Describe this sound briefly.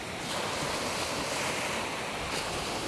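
Ocean surf breaking and washing up the beach, mixed with wind buffeting the microphone. The wash swells and eases gently throughout.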